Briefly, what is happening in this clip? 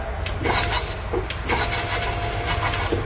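Nargesa CC90 tube bender's drive running in about five short runs, each with a steady whine, as it bends square aluminium tubing a step at a time. There are sharp clicks between the runs and a steady low hum under everything.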